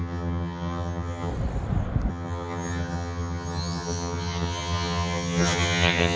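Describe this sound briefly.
ARRMA Notorious RC monster truck's brushless electric motor whining as it runs across asphalt.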